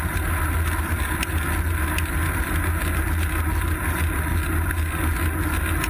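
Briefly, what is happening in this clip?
Steady, loud low rumble of wind buffeting and road noise on a seat-post-mounted GoPro on a road bike riding along.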